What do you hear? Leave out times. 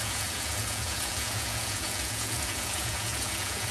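Vegetables frying in a steel wok over a gas burner.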